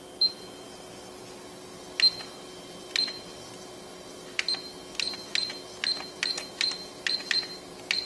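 Canon copier's control panel giving a short high beep with a click at each key press as an IP address is typed in on the numeric keys. There are about a dozen presses, a few spaced out at first and then coming quickly, two or three a second, in the second half, over a steady faint hum.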